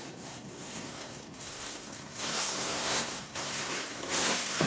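Soft rustling, scuffing noise that comes in uneven patches, louder from about halfway through.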